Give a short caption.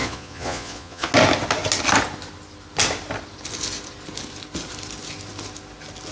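Plastic packaging crinkling and rustling as it is handled.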